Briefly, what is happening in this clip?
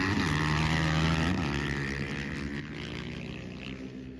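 Dirt bike engine revving as the bike rides past on the ice. The pitch wavers up and down.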